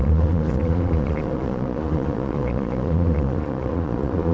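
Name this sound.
car interior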